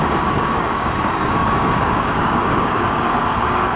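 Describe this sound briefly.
Triumph Tiger 800 XRt motorcycle on the move: its three-cylinder engine running at a steady town-riding pace under a constant rush of wind on a helmet-mounted camera.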